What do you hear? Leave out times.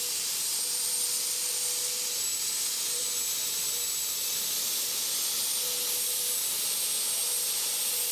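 Radio-controlled model jet's engine running on the ground with a high, steady whine.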